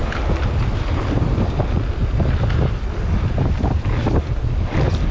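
Wind buffeting the microphone of a moving mountain bike's action camera, with the rumble of tyres on a dirt trail and many small knocks and rattles from the bike.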